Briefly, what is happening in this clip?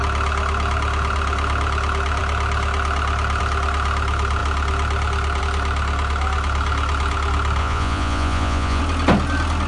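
Caterpillar D3 crawler dozer's diesel engine running while it is driven up ramps onto a trailer.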